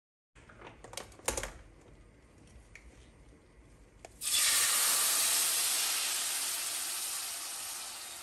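A few metallic clinks as a wire-mesh strainer is set on a pot, then about four and a half seconds in a loud sizzle starts suddenly as blended tomato-and-chile sauce is poured through the strainer into hot oil, slowly dying down.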